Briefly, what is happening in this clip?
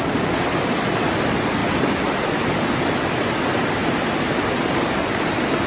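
Waterfall: the steady rush of falling water, an even hiss that never rises or falls.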